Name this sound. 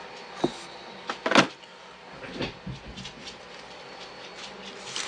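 plastic packaging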